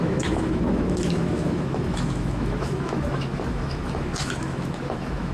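Close-miked wet chewing of rice and chili-sauced meatballs with the mouth closed: moist smacking and squishing sounds with scattered sharp clicks, the loudest about half a second in and again near the end.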